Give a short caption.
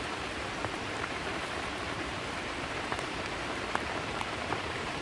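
Steady rain falling, with single drops now and then standing out as sharper ticks.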